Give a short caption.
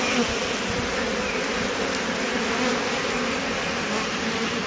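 A mass of honeybees buzzing close by: a steady, unbroken hum of many wingbeats.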